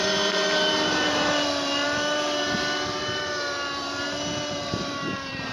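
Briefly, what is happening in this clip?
Helicopter flying past overhead, its engine whine and rotor running steadily.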